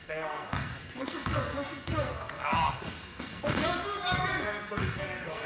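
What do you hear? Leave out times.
A basketball is dribbled on a hardwood gym floor, with repeated short bounces among shouting voices in a large hall.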